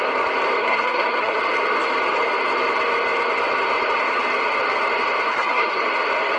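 CB radio receiver's speaker hissing with steady static while no station is transmitting on channel 28.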